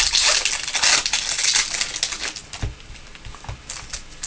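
Foil wrapper of a trading-card pack crinkling as it is handled, loudest in the first two seconds, then fainter rustling and a few light clicks as the cards are handled.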